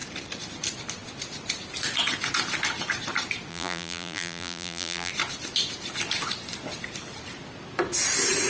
Sound effects > Human sounds and actions
Washing my hands with soap, lathering then rinsing with water
soapy, hands, wash, covid, sink, hygenic, rinse, health, hygene, water, bathroom, clean, hand, Washing, soap